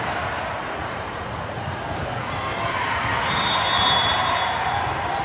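Volleyball game noise in a gym: a steady din of voices with a few sharp knocks, and a brief high squeak about four seconds in.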